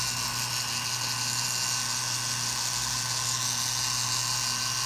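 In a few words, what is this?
rotary tool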